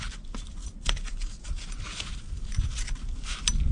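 Nitrile-gloved hands working a piston ring into the groove of a 6.4 Powerstroke diesel piston: rustling and crinkling handling noise with a couple of sharp metallic clicks.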